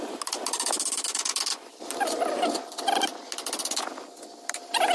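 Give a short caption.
Chickens clucking and a rooster crowing, in a long string of short calls with brief pauses.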